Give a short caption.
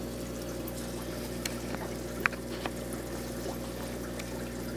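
Air-driven aquarium sponge filter bubbling and trickling steadily as air lifts water up its tube, over a steady low hum.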